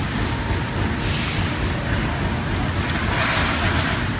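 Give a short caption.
Cordless power screwdriver driving screws into a sheet-metal bracket frame in short bursts.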